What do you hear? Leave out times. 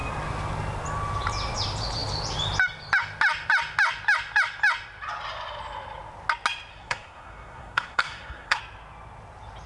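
Turkey yelping.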